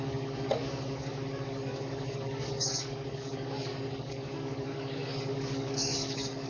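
Steady low mechanical hum of a running motor or fan, with short soft hisses about two and a half and five and a half seconds in.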